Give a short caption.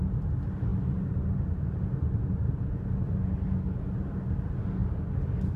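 A car driving steadily at road speed, heard from inside the cabin: a constant low rumble of tyre, road and engine noise.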